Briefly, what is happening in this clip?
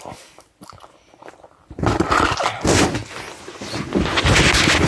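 Gum being chewed with the mouth close to a phone's microphone.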